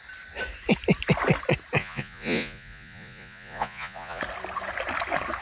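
Irish setter pawing and pouncing in shallow lake water: a quick run of six or seven sharp splashes about half a second in, then steadier sloshing that builds near the end as she wades about excitedly.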